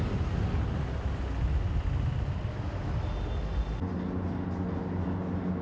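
Street traffic noise, a dense steady rumble, for about four seconds; then it cuts abruptly to a steady, even-pitched machine hum of a commercial kitchen.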